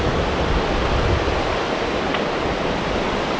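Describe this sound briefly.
Steady rush of water spilling over a weir, an even roar that holds the same level throughout.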